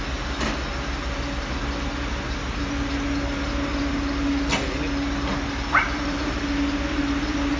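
Steady low rumble and hum of a refrigerated box truck running at a standstill, its steady tone growing stronger about two and a half seconds in. A couple of faint clicks, and a short rising squeak about five and a half seconds in.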